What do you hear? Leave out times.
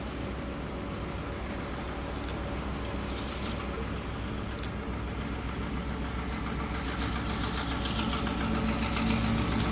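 Streamlined Chesapeake and Ohio diesel cab-unit locomotive hauling a passenger train on its approach.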